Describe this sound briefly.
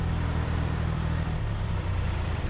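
Diesel engine of an old John Deere tractor running steadily under load while pulling a stubble plough, heard from inside the cab.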